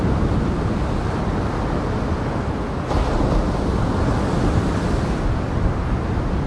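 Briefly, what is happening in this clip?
Heavy surf in strong wind: a continuous rush of breaking waves with wind over it.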